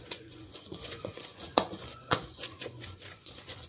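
Oiled bread dough being kneaded by hand in a plastic bowl: soft, uneven squishing broken by sharp slaps, the two loudest a little before and just after the middle.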